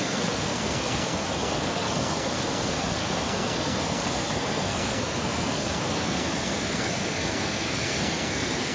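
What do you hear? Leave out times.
Waterfall crashing into a churning pool of whitewater: a steady rush of falling water that does not change.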